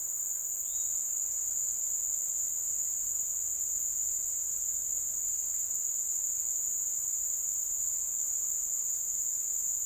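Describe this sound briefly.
A dense chorus of insects sounding continuously: one unbroken, high-pitched drone, loud and steady.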